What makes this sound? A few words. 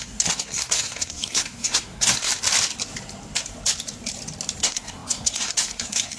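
plastic bag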